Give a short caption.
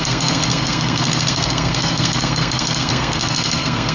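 Homemade crankshaft-and-linkage machine driven by an electric motor, running steadily: a rapid continuous mechanical rattle of the spinning crank, connecting rods and flywheel, over a steady high motor whine.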